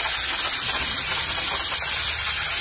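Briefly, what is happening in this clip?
Red paint being sprayed onto a part of a pressed-steel toy truck, a steady hiss of spray.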